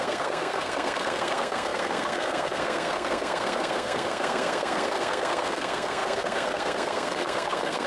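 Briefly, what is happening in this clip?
Heavy rain falling steadily: a dense, even patter of drops that holds at the same level throughout.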